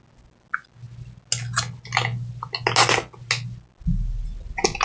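Plastic wrapper of a trading-card pack crinkling and tearing open by hand in a run of short crackles, loudest about three seconds in, with more starting near the end; the tear goes badly, a rip that didn't go cleanly.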